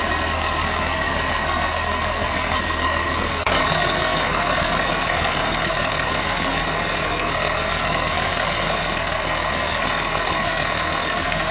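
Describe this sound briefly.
Caterpillar 143H motor grader's diesel engine idling steadily, heard up close in the open engine compartment, with a steady whine over the engine's running.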